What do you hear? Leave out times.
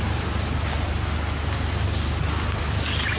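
Insect trilling as one steady high-pitched tone over a low steady hum.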